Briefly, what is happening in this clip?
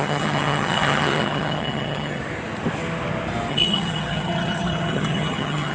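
Road traffic.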